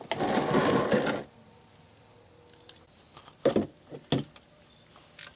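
Plastic oil drain pan sliding and scraping across concrete for about a second, followed by a few short knocks and clicks as a gloved hand works at the car's oil pan.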